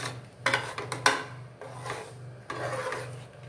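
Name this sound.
ladle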